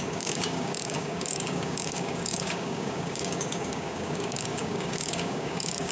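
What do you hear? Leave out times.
Ratchet wrench clicking as it turns a rocker-arm adjusting nut on a Corvair flat-six's cylinder head, setting valve lash.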